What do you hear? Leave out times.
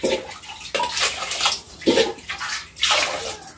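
Water scooped with a steel tumbler and poured into an aluminium pot, splashing in a string of separate pours, about eight or nine in all.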